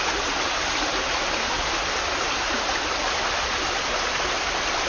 R. Principal, Portugal - Agroal fluvial beach soundscape
Small creek, water running, birds, nature soundscape. Recorded with a pair of DIY primo 172 capsules in a AB stereo configuration into a SD mixpre6.